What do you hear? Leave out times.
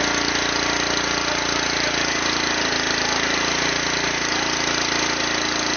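Small carbureted generator engine, fitted with a Thunderstorm tube, running steadily.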